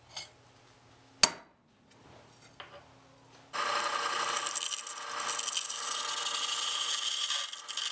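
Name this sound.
drill press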